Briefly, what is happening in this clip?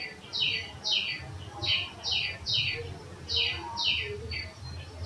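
A bird chirping faintly over and over.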